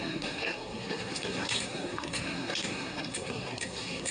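A person chewing a bite of California sushi roll, with irregular wet mouth smacks and clicks.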